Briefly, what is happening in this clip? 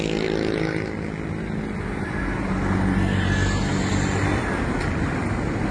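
An engine running steadily under a rushing noise.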